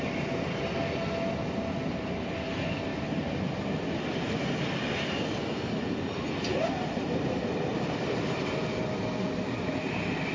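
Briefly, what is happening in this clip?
Locomotive-hauled passenger coaches running past at speed.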